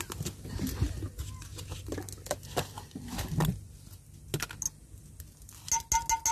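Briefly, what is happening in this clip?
Small handling clicks and knocks as a plastic tub's lid is opened and a metal spoon goes into the fat.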